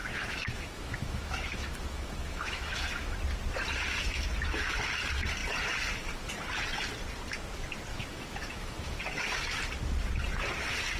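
Wellington boots wading through shallow water in a flooded mine tunnel: irregular sloshing and splashing in bursts, with a few sharp drip-like clicks over a low rumble.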